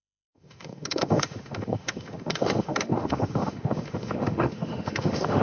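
Car battery terminal clamp being undone and handled: a dense run of irregular metallic clicks and rattles, starting about half a second in.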